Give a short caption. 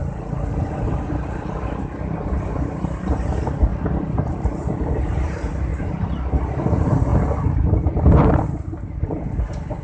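Motorcycle riding along a street, heard from a phone mounted in the rider's helmet: steady engine and wind noise, with a few short louder surges.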